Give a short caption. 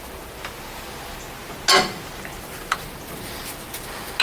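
A ratchet wrench clicks in fast, dense runs while undoing the bolts under a fuel pump.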